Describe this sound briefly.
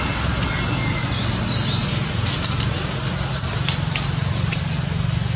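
Steady outdoor background noise with a low rumble.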